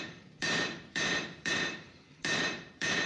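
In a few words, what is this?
hammer on anvil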